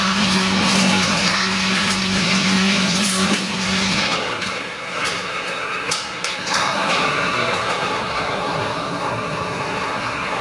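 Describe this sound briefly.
JBF KW 765 automatic yarn ball-winding machine running: a steady hum and whine from its winding drives.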